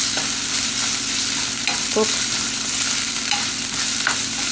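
Diced onions and ginger paste sizzling in hot oil in a nonstick frying pan while a wooden spatula stirs them. The spatula clicks sharply against the pan three times.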